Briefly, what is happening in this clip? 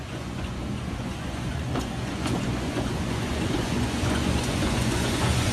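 LMS Black 5 steam locomotive No 45407 and its coaches rolling past along a station platform.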